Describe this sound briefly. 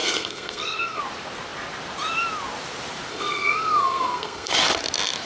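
Kitten mewing repeatedly.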